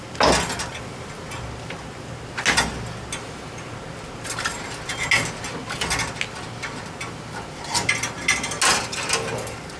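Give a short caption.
Irregular metallic clicks and clinks as tools and copper tubing are handled on an old evaporator coil while its TXV and capillary lines are taken off, with a few sharper knocks.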